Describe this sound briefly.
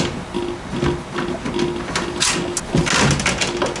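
Clicks, taps and knocks from the metal chassis of a Marantz PM350 amplifier and its parts being handled, several of them loud.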